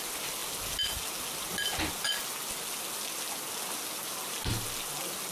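Steady rain falling, with a few light metallic clinks of kitchen pans or utensils about a half to two seconds in and one sharp knock near four and a half seconds in.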